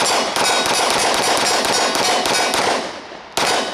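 Mossberg MC2c 9mm pistol firing a rapid string of shots, with long echoes running on between them. After a short pause, one more shot comes about three and a half seconds in.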